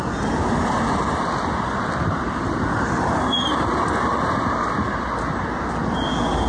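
Cars passing along a road, their tyre and engine noise swelling twice: about three seconds in and again near the end.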